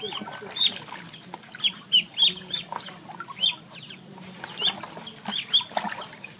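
Ducklings peeping over and over in short, high chirps, with some water splashing in the tub in the later part.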